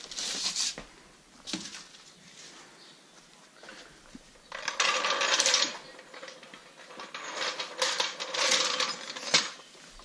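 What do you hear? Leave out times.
Metal tools and parts clanking and rattling as they are handled.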